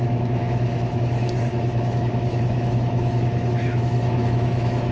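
Microwave oven running: a steady, even hum with a cooking load inside.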